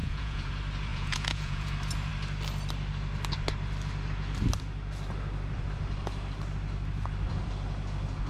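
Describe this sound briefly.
Tractor engine running at a steady speed, with scattered metallic clinks and jangles over it.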